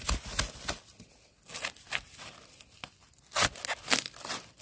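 A blade is driven repeatedly into soil, dry bamboo leaf litter and the base of a young bamboo shoot to dig it out: about ten sharp crunching strikes in uneven bunches.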